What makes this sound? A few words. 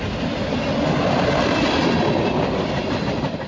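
freight train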